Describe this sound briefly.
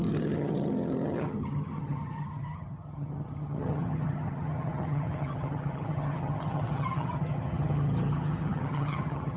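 Small mini bike engines running and revving.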